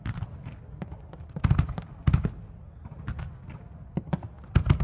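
Fireworks going off in quick succession: sharp bangs and cracks over a continuous crackle. The loudest clusters of bangs come about two seconds in and again near the end.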